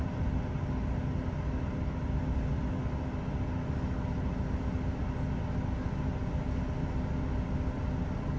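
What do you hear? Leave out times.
Class 166 diesel multiple unit heard from inside the carriage while under way: a steady drone of the underfloor diesel engine and the rumble of the train running on the track, with a constant hum that holds one pitch throughout.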